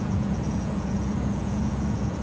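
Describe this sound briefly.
Steady engine and road hum heard from inside a moving car's cabin.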